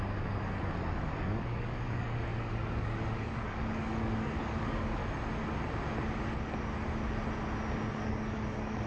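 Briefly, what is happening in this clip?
Loud, steady tyre roar on asphalt picked up at the bumper of a Mazda MX-5 ND2, with the car's four-cylinder engine and exhaust running underneath. The engine note drops out and returns at a new pitch several times as gears are shifted.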